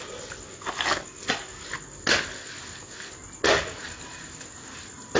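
Three sharp smacks about a second and a half apart, with a few fainter knocks before them, over the steady high drone of crickets.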